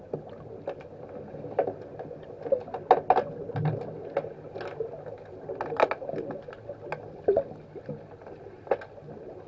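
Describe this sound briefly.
Underwater swimming-pool sound picked up by a submerged camera during an underwater hockey game: a steady muffled water wash with frequent sharp clicks and knocks.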